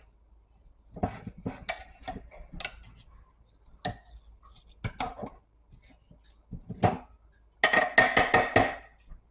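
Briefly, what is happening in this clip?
Metal kitchen tongs clinking and scraping against a slow cooker's crock as the contents are stirred.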